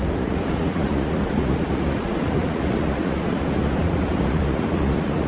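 Steady rush of ocean surf breaking on a sandy beach.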